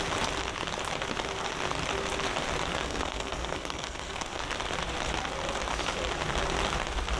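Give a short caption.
Steady rain falling on the street, a dense even patter of drops.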